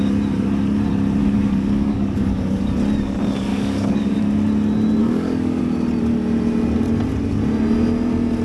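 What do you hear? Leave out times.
ATV engine running under way, its pitch rising and falling with the throttle.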